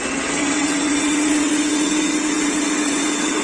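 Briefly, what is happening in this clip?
Electric mixer grinder running, grinding a wet spice paste in its steel jar: the motor rises in pitch as it comes up to speed, runs steadily.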